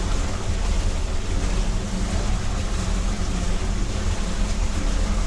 microphones placed down into the small dam